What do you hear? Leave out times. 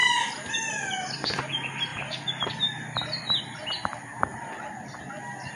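A rooster crowing.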